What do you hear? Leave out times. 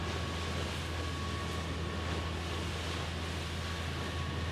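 Boat engine running at a steady speed: a constant low hum with a faint steady whine above it and a rush of water and wind.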